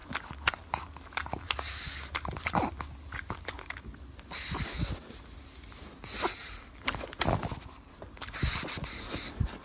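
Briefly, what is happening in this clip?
A pug chewing and crunching on a chew held in a person's fingers.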